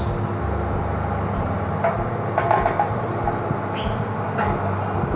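A glass baking dish clinks and knocks against the metal oven rack as it is slid in and adjusted, a few sharp clicks around the middle and once more later, over a steady hum and rushing noise.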